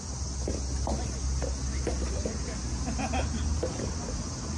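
Soft tennis rally: several sharp pops of the rubber ball off rackets and the court, irregularly spaced, the loudest about a second in. A steady high hum of crickets runs underneath.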